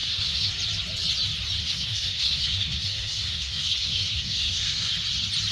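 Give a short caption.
Birds chirping in the trees: a dense, continuous high chorus.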